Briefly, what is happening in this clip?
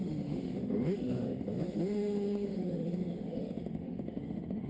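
Dirt bike engine heard from a helmet-mounted camera, revving up and down hard through the gears.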